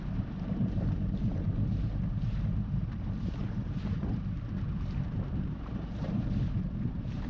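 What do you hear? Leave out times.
Wind buffeting the microphone: a steady low rumble that swells and drops in gusts.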